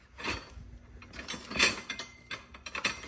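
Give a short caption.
Loose parts of a snowman decoration kit knocking and clinking as they are handled and sorted: a few separate knocks.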